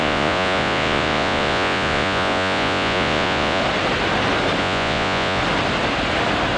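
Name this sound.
train and traffic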